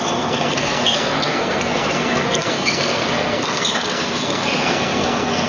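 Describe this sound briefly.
Badminton rally: repeated sharp racket strikes on the shuttlecock and brief squeaks of court shoes on the floor, over the steady din of other games and voices echoing in a large sports hall.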